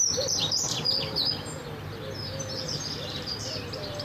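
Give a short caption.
Dawn chorus.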